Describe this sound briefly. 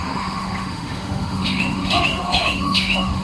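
Birds calling in a flooded forest.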